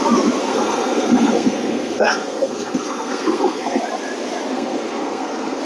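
Steady wash of breaking surf and breeze on an open beach, with a man's short 'huh' exclamation about two seconds in.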